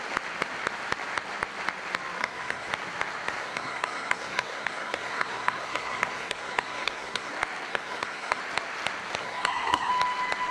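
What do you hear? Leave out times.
Concert audience applauding steadily after a voice-and-piano recital.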